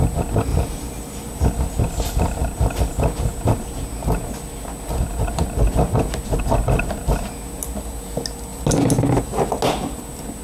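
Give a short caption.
Craft knife blade scraping on a 2 mm brass tube as the tube is rolled under it to score a groove all round: a fast, irregular run of small clicks and scratches, pausing now and then.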